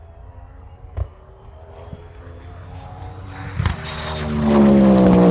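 Twin-turbocharged Ford modular V8 of the M2K Ford GT at full throttle, approaching at very high speed: the engine note climbs slowly in pitch, with a sharp crack about a second in and another about three and a half seconds in. The car then gets much louder as it passes close by, its note falling in pitch.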